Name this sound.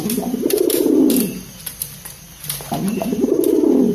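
pigeon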